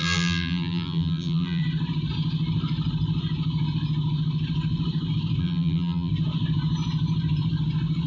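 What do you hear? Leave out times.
Jeepney engine running steadily in slow traffic, heard from inside the cab as an even low drone.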